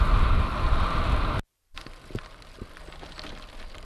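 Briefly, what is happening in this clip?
Wind rumbling and buffeting over the microphone of a camera riding along on a bicycle. After a sudden break, bicycle tyres crunch over a loose gravel farm track, with many small stone clicks and pings.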